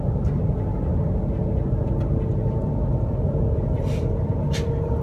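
Cabin noise inside the Shanghai maglev train accelerating at around 130 km/h: a steady low rumble with a faint, even hum above it.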